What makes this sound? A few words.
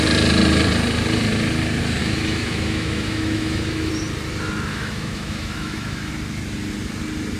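vehicle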